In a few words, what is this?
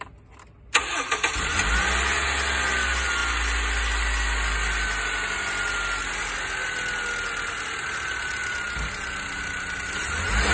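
van engine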